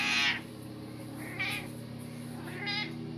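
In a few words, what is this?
cat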